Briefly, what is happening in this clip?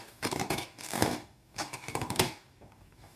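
German shepherd mouthing a latex balloon.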